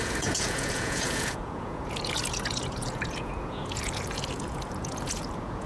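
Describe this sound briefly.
Kitchen sounds.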